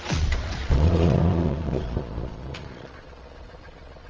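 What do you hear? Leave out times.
Audi RS7's twin-turbo 4.0-litre V8 heard at the exhaust.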